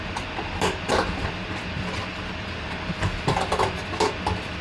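Cardboard basketball box being opened and handled: two sharp snaps about a second in, then scattered light taps and rustles as the ball is lifted out.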